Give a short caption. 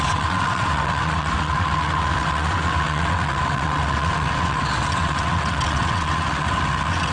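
A steady mechanical hum with a constant tone runs under a blade scraping a wet slate pencil, which gives faint scattered scratchy ticks.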